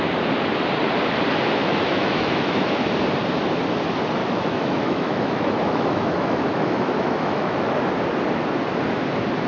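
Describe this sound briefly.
Ocean surf breaking and washing up a sandy beach: a steady rush of water and foam.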